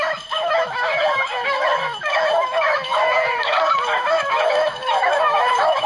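A pack of beagles baying in chorus as they run a rabbit's track, many voices overlapping without a break.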